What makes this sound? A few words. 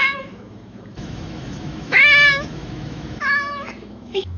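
cat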